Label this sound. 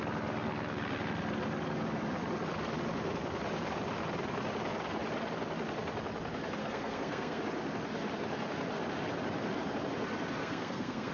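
helicopter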